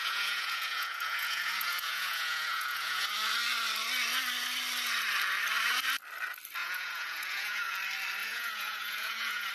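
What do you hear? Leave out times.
Car engine sound running steadily as a toy ambulance is pushed along, its pitch rising and falling gently.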